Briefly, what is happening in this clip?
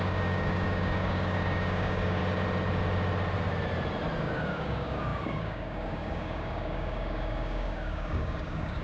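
Valtra tractor driving under steady engine load with a high transmission whine.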